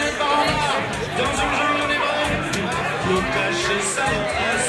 Block Party Binaural
Recording of a block party in New Orleans on Bastille Day 2017. There's a large crowd and a band playing to the left.
band, chatter, outdoor, people